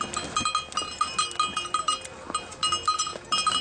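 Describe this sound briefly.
A bell on a reindeer's harness jingling rapidly and unevenly as the reindeer walks pulling a sleigh.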